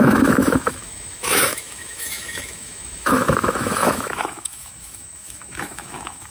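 Two shovelfuls of dry soil tipped into a plastic bucket, each a short noisy pour with the clods landing, the first right at the start and the second about three seconds later.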